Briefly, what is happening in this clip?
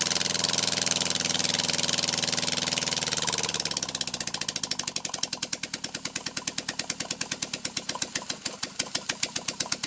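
VW inline-four engine on a test stand, cranked briefly with a large electric drill on the crankshaft pulley.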